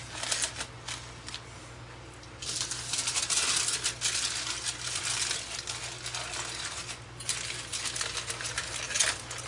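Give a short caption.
Aluminium foil crinkling and crumpling as hands fold and pinch it closed around heads of garlic, in irregular bursts with a few short pauses.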